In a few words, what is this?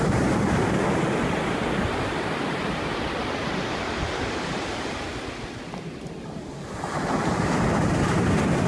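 ocean waves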